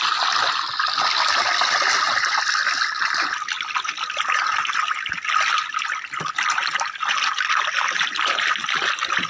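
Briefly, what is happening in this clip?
Water streaming and trickling off the wire mesh of a fish trap as it is hauled up out of the river, with small splashes scattered through.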